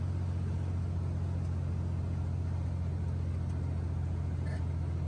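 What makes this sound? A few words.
vehicle engine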